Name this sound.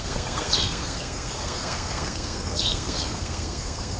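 bird call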